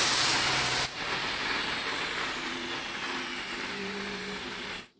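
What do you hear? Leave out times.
Angle grinder with an abrasive disc running against the edge of a granite strip, its load and pitch shifting over several passes.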